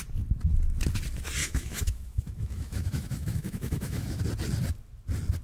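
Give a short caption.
Fingertip scratching and rubbing a foam sponge close to the microphone, a continuous scratchy rustle.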